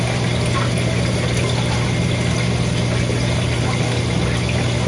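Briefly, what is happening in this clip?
Steady low hum with a continuous watery rushing, typical of an aquarium system's water pumps and circulating water.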